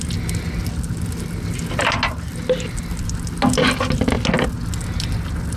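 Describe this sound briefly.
Diesel fuel pouring in a stream from the tractor's fuel-tank petcock valve and splashing onto the engine below, now flowing after the clogged petcock was cleared of debris.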